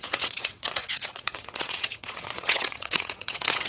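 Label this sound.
wrapper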